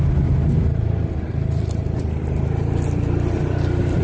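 Side-by-side UTV engine running steadily with a low hum.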